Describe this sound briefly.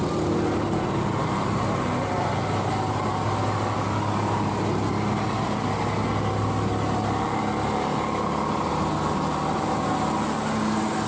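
Old round-nosed Mercedes-Benz tow truck's diesel engine labouring steadily uphill while towing a heavy truck.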